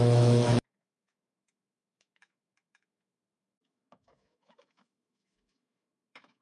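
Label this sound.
ultrasonic cleaner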